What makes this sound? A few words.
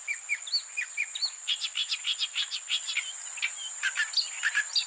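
bird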